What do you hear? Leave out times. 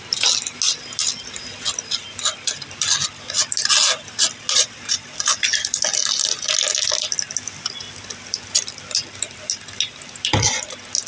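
Metal spoon scraping and pressing wet blended fruit pulp against a stainless-steel mesh strainer: runs of quick small scrapes and clicks, with two sharper knocks of the spoon on the strainer.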